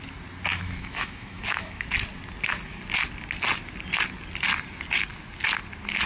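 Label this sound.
footsteps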